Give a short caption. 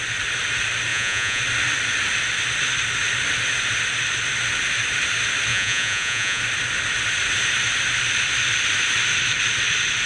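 Bajaj Pulsar 200 NS single-cylinder motorcycle engine running steadily under way, mixed with heavy wind and road noise.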